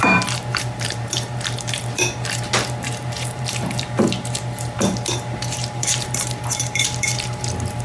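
Glass mixing bowl knocking and clinking against a glass baking dish as a creamy chicken mixture is scraped out of it by hand, in scattered light knocks, the loudest about a third of half a second in. A faint steady hum runs underneath.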